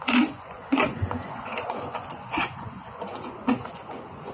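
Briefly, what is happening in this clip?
Several sharp metallic clicks and clinks from a Honda CR-Z's factory front strut assembly, clamped in spring compressors, as its spring seat and bump stop are worked off by hand.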